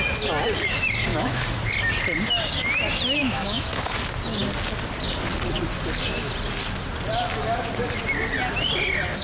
berlin, paul-linke-ufer - Canalside ambience
On the footpath by the Landwehrkanal. Recorded with Shure VP88 stereo microphone. Walkers, joggers, cyclists, birds. Distant traffic.